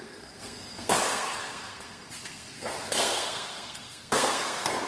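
Badminton rackets striking a shuttlecock in a rally: four sharp hits, the second one softer, each ringing out in the large hall's echo.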